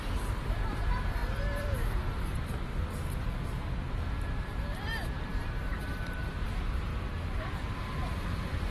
南昌公園, Taipei City - in the Park
in the Park, Child, Children's play area, Traffic sound